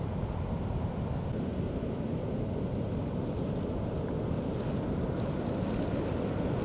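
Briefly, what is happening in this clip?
Ocean surf washing over a rocky reef shore, with wind: a continuous rushing noise.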